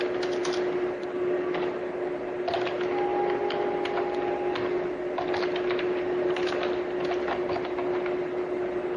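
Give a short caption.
Computer keyboard typing: irregular keystrokes with short pauses, over a steady low hum.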